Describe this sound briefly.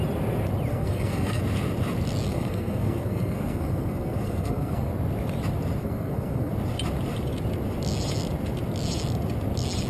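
Steady rushing outdoor background noise.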